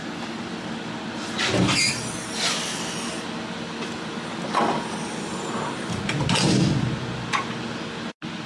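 Steady low hum with a few knocks, clicks and sliding scrapes of a moulder's parts being handled; the loudest is a longer scrape about six and a half seconds in.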